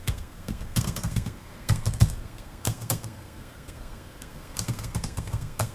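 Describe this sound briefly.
Fast typing on a computer keyboard, heard close up.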